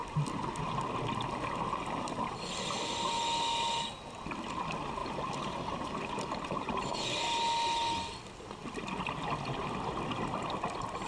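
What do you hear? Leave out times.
Scuba diver breathing underwater through a regulator.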